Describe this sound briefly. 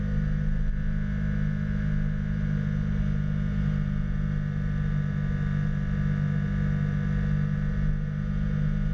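Can-Am Spyder three-wheeled motorcycle's engine running steadily at cruising speed.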